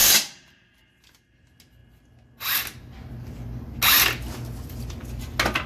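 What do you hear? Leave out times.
Impact wrench hammering on the nut of the strut's lower mounting bolt.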